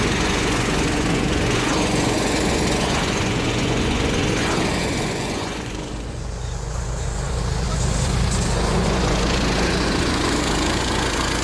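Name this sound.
snowmobile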